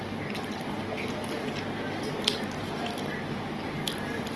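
Wet squishing and chewing of eating by hand: fingers mixing rice with dal and curry on a steel plate, with scattered small clicks and one sharp click about two and a half seconds in.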